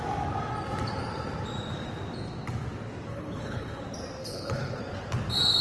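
Basketball being dribbled on a gym floor during play, with short high sneaker squeaks and a louder, longer squeal near the end.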